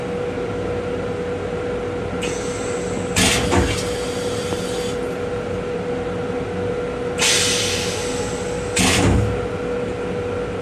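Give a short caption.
Steady hum with a constant high tone inside an M7 electric railcar's restroom while the train runs.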